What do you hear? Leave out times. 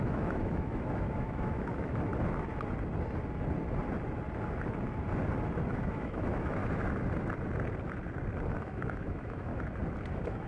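Mountain bike rolling over a gravel farm track: tyres on loose stones and the bike rattling, under steady wind noise on the microphone, with a faint wavering whine underneath.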